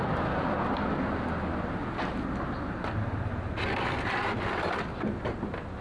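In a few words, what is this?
knocking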